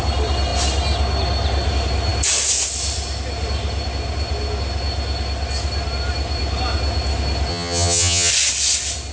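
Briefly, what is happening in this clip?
Indian-built WDM-3A diesel-electric locomotive running with a steady low drone as the train approaches, broken by short bursts of noise a few times.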